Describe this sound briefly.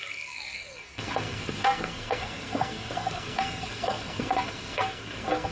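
Cordless angle grinder cutting a metal tin.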